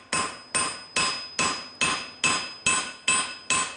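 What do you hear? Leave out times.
Hand hammer striking a glowing forge-welded cable billet on a Peter Wright anvil, drawing the steel out into a blade. A few light taps start it.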